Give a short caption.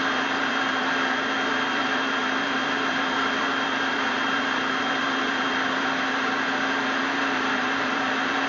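850 W La Germania vacuum cleaner running steadily with an even motor whine.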